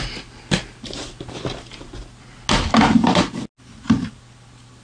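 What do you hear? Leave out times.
Handling noise.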